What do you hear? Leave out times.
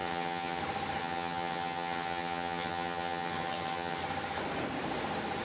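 C-frame rubber injection molding press running with a steady machine hum and a constant whine.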